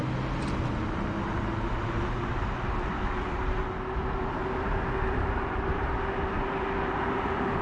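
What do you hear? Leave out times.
Lectric XP e-bike's rear hub motor whining steadily under wind noise on the microphone.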